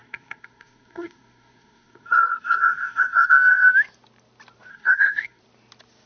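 A person whistling to call a dog: one long steady whistle of nearly two seconds that flicks upward at its end, then a shorter whistle that rises at its end.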